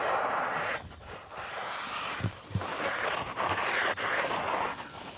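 Hands rubbing soapy water into the gap between a 4x4 tyre's bead and the wheel rim to lubricate the bead. The sound comes as a series of wet swishing strokes, with a few light knocks.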